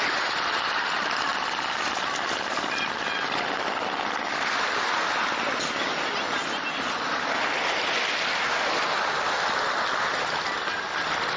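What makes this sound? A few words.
sea water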